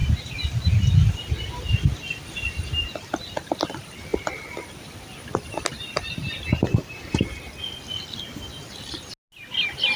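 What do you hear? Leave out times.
Wild birds chirping and trilling with thin, high calls, faint overall.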